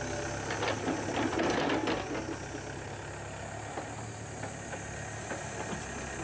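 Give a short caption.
Yanmar B7 backhoe's diesel engine running steadily as the machine digs.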